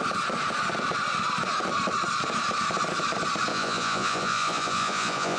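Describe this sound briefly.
Dozens of firework whistles going off at once in a dense barrage: one steady high whistling tone.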